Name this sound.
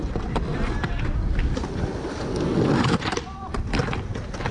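skateboard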